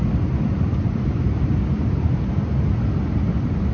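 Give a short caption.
Steady rush and low rumble of fast river water pouring through and below a dam spillway.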